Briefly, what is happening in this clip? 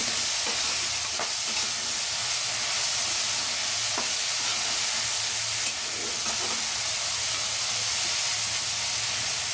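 Prawns sizzling in hot mustard oil in a kadai over a full flame, frying until they turn red. They are stirred with a metal spatula that knocks and scrapes against the pan now and then.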